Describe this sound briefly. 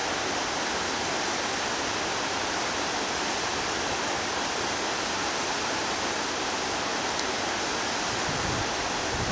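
Steady rush of a fast-flowing mountain stream over stones, an even, unbroken hiss.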